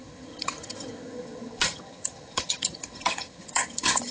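A few short, sharp clicks and light knocks, about six of them, starting a little under two seconds in and loudest near the end: small hobby items such as bottles and tools being picked up and set down on a work table.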